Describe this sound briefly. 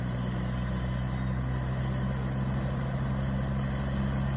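Leonardo helicopter's turbine and main rotor running on the ground, growing steadily louder and slightly higher in pitch as the rotor comes up to speed.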